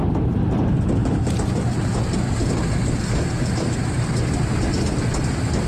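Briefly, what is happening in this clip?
A tractor pulling a corn picker through standing corn, its engine running steadily under load, with mechanical clatter.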